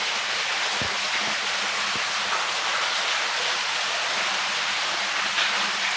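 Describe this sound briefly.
Steady rush of falling water from a waterfall in a gorge.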